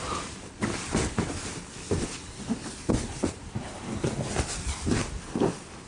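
Pillows and cushions being picked up and set down on a bed: irregular soft thumps and fabric rustling, with the firmest thump about three seconds in.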